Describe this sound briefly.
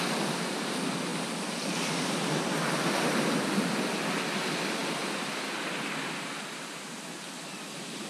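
Sea surf breaking on a shingle beach.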